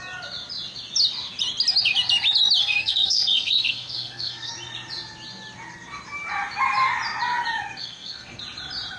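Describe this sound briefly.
Caged kecial kuning.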